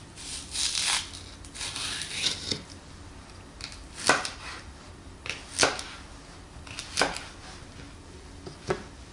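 Chef's knife cutting a green onion on a wooden cutting board. It starts with two longer, rasping slicing strokes, then comes a handful of sharp knocks as the blade meets the board, spaced a second or more apart.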